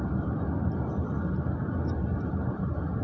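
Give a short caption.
Steady rumble of road and engine noise heard inside a moving car's cabin, with no rise or fall in level.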